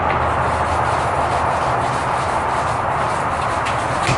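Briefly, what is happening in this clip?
Hand-sanding of a knife's curly birch handle scales and steel pins: sandpaper on a block rubbed back and forth in steady strokes, at the finer grits.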